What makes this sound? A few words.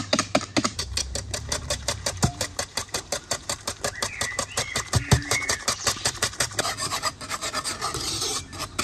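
whisk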